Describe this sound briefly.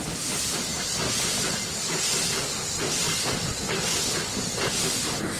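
LSWR B4 0-4-0 dock tank engine working a rail-laden bogie bolster wagon.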